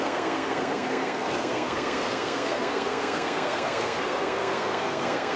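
Several dirt-track modified race cars running at speed around the oval together, a steady, dense engine noise from the pack with no single car standing out.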